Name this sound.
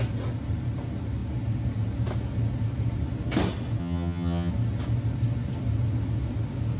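machine hum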